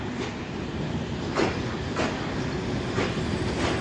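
Locomotive-hauled passenger train rolling slowly along the platform, a low rumble that grows louder, with wheels clacking over the rail joints about once a second.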